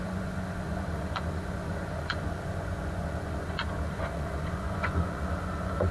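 About half a dozen sharp, irregularly spaced clicks as switches and controls on a light aircraft's cockpit panel are worked with the engine off, over a steady low hum.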